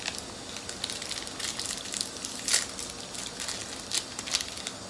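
Irregular crisp crunches and crackles of a speculoos windmill cookie being crunched, with the loudest crunch a little under three seconds in.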